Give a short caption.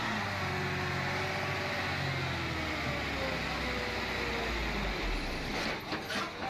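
Hino FM 280 JD dump truck's diesel engine revving hard under load in surges, its pitch rising and falling, as the truck strains to pull its wheels out of deep mud ruts.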